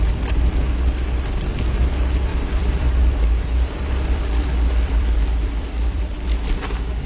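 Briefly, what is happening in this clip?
Mountain bike riding on a gravel dirt track: a steady rumble of wind on the microphone over tyres crunching on grit.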